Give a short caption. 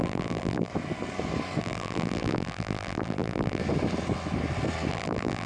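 Case IH 285 tractor's diesel engine running under load as it pulls a disc harrow through ploughed soil.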